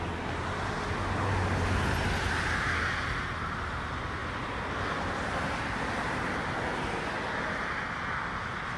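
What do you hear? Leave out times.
Road traffic: a steady rumble.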